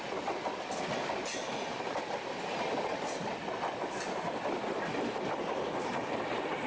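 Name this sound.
passenger train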